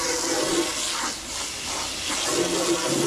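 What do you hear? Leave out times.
Water from a hose spray nozzle hissing as it is sprayed through an air conditioner's dirt-clogged condenser coil to wash it out.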